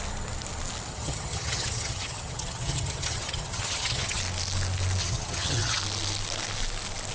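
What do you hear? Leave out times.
Redwood model house burning in open flame: a steady wood fire crackling and popping.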